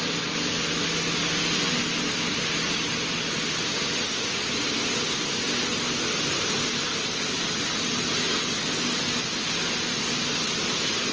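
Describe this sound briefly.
Gypsum belt filter conveyor running in a plant: a loud, steady machinery hiss with a low hum underneath.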